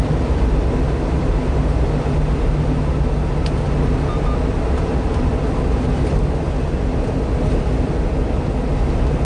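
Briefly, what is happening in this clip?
Steady low road and engine rumble of a 1-ton truck driving at highway speed.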